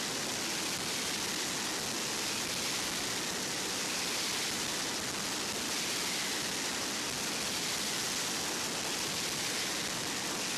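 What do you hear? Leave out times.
Mascletà firecrackers (masclets and trons) going off in one unbroken, very loud barrage that blends into a continuous roar of detonations.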